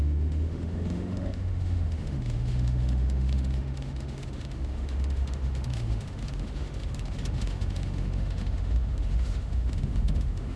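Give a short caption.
Car engine and road rumble heard from inside the cabin as the car moves off in traffic on a wet road.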